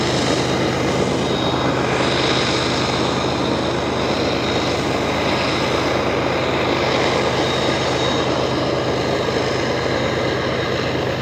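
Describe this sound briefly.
BNSF diesel-electric locomotives running under heavy load, pulling a loaded coal train up a mountain grade: a steady low engine drone with rail and car noise, slowly fading.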